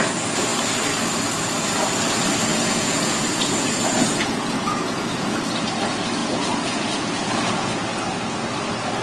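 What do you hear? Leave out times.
Tap water running steadily from a hose onto a raw fish fillet and a plastic cutting board as the fillet is rinsed by hand.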